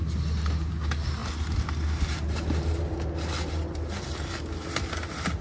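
Paper feed bag crinkling and rustling in a series of short, irregular crackles as a sheep feeds from it, over a steady low rumble.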